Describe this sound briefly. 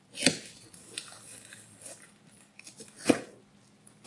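Pocketknife blade picking and cutting the stitching of a sewn-on fabric label, close up: a run of short sharp clicks and snips as threads give.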